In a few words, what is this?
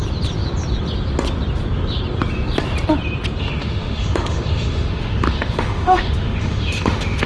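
tennis ball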